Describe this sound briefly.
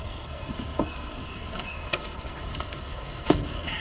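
A Saskatraz honeybee colony buzzing steadily from the opened hive. A few sharp knocks come through.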